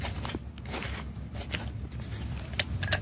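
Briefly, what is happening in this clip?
Small hand trowel scraping and digging into dry, stony soil, with many irregular gritty scratches and clicks over a steady low rumble.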